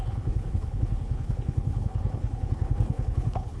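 Motorcycle engine idling with a fast, even low pulse while the bike stands still.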